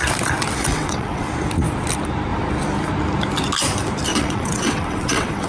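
Crinkle-cut potato crisps being bitten and chewed: a handful of scattered crunches, the loudest a little before four seconds in.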